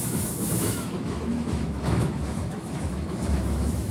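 Fairground witch-train ride cars running along their track, a loud steady rumble and clatter of the wheels with a rushing hiss.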